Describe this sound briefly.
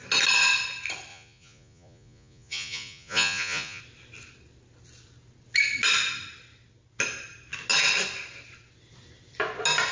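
A metal fork and a plastic knife scrape and clink against a plate as sausage is cut.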